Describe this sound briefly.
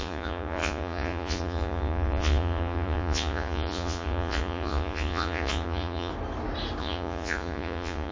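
A person chewing food close to the microphone, with frequent small clicks and smacks, over a steady low hum.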